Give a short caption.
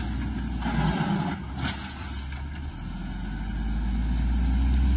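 Automated side-loader garbage truck's diesel engine running, revving up and easing back several times as it works the lifting arm and pulls along the curb. There are a few sharp clanks from the arm and carts.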